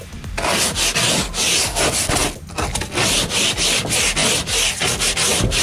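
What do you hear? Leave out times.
Trigger spray bottle of Super Clean degreaser pumped over and over, a long run of quick squirts onto a plastic truck bed liner.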